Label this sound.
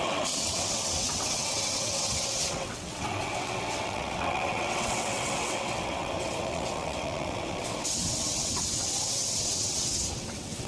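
factory machinery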